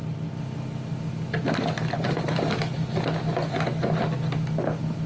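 Hand mixing flour into a wet sugar, egg and oil mixture in a bowl to bring the dough together: irregular scraping and crackling from about one and a half seconds in. A steady low hum runs underneath.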